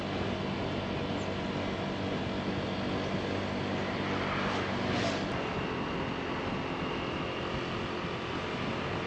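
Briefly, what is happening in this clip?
A motor scooter's engine drones steadily under riding wind and road noise, its pitch shifting a few times.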